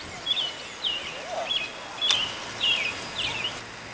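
A bird chirping over and over outdoors, short sharp notes about twice a second, with one lower-pitched call from another bird about halfway through.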